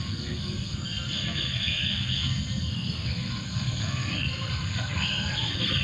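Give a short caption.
Morning birdsong.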